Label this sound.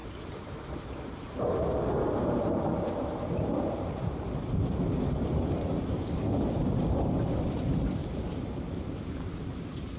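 thunderstorm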